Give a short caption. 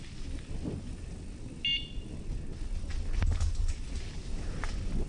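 Mountain bike rumbling and rattling along a dirt forest trail, with wind buffeting the microphone and scattered knocks from bumps.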